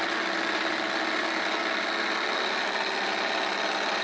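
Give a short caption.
Small model hot-air Stirling engine, heated by a tealight candle under its cylinder, running steadily at speed, its piston and flywheel turning and driving a small belt-linked LED generator.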